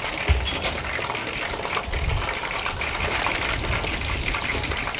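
Chicken wings deep-frying in hot oil in Dutch ovens: a steady crackling sizzle, with gusts of wind rumbling on the microphone now and then.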